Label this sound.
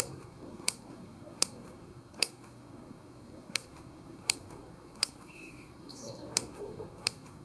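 scissors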